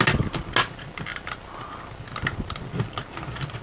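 Plastic panels of a Transformers Sentinel Prime toy clicking as they are pushed together into truck mode: a few sharp clicks in the first second, the loudest just under a second in, then fainter clicks and handling rattles.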